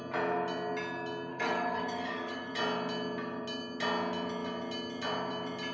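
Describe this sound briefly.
A peal of church bells: a quick, unbroken run of strikes on bells of different pitches, their tones ringing on and overlapping.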